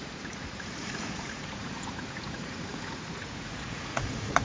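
Wine poured from a glass bottle into an insulated steel tumbler over ice cubes, a steady trickle and splash. Near the end come two sharp clinks.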